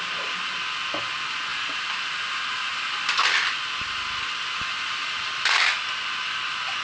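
Small battery motors of motorized toy trains whirring steadily on plastic track, with two short plastic clattering crashes, about three and a half and five and a half seconds in, as trains run into a pile of derailed toy trains.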